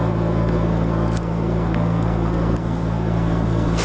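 Steady low electrical hum made of several pitches. A few faint taps, from a stylus on a drawing tablet, come through as handwriting is written.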